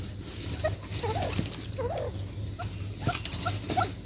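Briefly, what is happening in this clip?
Gamebirds calling: a few short curving notes.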